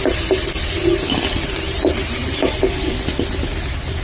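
Hot oil sizzling faintly in an aluminium kadai as fried potatoes are lifted out with a wooden spatula. The spatula knocks lightly against the pan about seven times, each knock leaving a short metallic ring.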